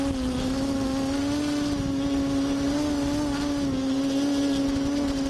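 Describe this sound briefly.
Armattan Tilt FPV quadcopter's motors and propellers whining, heard from the craft's own camera. The pitch wavers, dips and rises again as the throttle changes.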